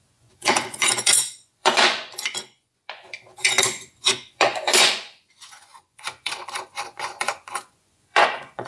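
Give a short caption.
Parts of an old Falcon No.220 cast-iron block plane being taken apart by hand and set down on a workbench.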